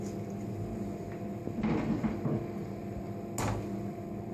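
Kitchen utensils being handled: a short cluster of knocks and clatter about two seconds in, then one sharp knock near the end, over a steady low hum.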